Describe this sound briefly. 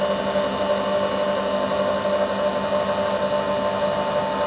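JUlaVIE cold-press juicer running while it presses watermelon: a steady motor hum with a higher whine.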